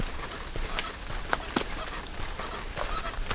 path of seasons, august forest, piramida - walking poem
walking, uttering, almost dark, light rain, drops, squeaking umbrella
Maribor, Slovenia, 12 August 2014, 21:17